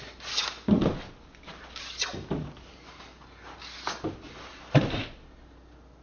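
A short, loud beep, then a man acting out Spider-Man moves: a string of about six sharp hissing swooshes, some with a thump, spread over some five seconds.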